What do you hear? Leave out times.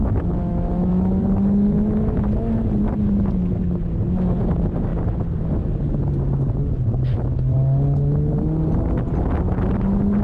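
Mazda MX-5 Miata's four-cylinder engine pulling through an autocross course, its revs swelling and dropping again and again between corners, heard from the open cockpit with wind buffeting.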